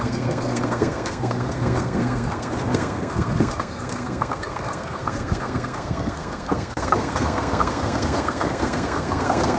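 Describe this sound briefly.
Horse-drawn buggy on the move: hooves clip-clopping and the cart's wheels and frame rattling steadily over the road.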